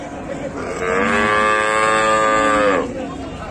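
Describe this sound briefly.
Cow mooing.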